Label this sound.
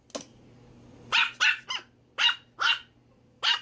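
dog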